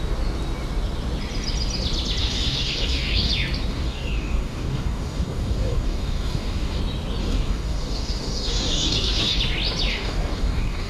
fallen tree, Piramida, Slovenia - creaking tree
birds, bees, winds, faraway train and chain saw ....